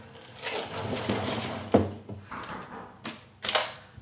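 Plastic cling film being pulled, stretched and crinkled over a dish of bread dough, with a sharp snap about two seconds in and two short crackles near the end as it is pressed down.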